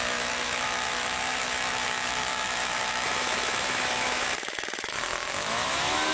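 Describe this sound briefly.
OS FS-30 Surpass single-cylinder four-stroke glow engine, with a newly replaced valve spring, running on a test stand.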